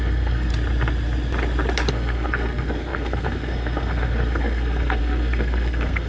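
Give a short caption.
Kimchi stew cooking in a stainless steel pot on a gas burner: sizzling and bubbling, with a wooden spoon stirring and knocking lightly against the pot now and then, over a steady low hum.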